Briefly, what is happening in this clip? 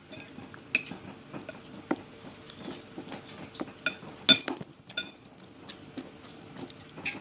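A metal fork clinking and scraping against a ceramic plate as a child eats, in irregular sharp clinks with a few louder knocks.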